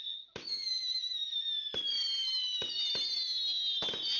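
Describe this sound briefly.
Consumer firework barrage firing shot after shot with whistling tails.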